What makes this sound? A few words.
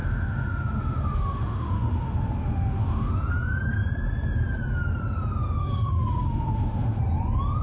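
siren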